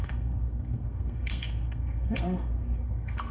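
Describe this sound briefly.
Small disposable plastic sour cream portion cups being peeled open and squeezed, giving about half a dozen sharp, separate plastic clicks and crackles over a low steady hum.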